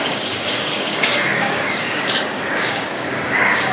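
Close-miked chewing and mouth sounds of a person eating rice and curry by hand, with two sharp clicks about a second apart, the second the loudest.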